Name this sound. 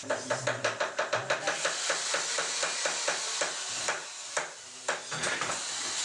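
tapping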